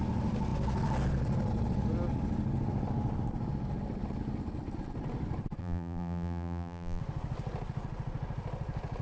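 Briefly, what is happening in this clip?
Motorcycle engine running steadily at low riding speed, a low, rapid, even pulsing.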